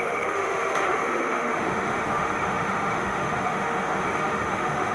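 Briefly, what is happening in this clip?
A Toyota Camry four-cylinder engine running just after starting.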